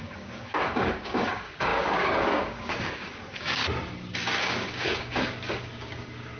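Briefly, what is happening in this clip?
Boxes and supplies being pulled down from a garage shelf and handled.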